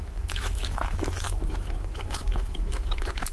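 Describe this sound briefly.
Close-miked biting and chewing of flaky puff pastry: many crisp crackles as the layered crust breaks, over a steady low hum.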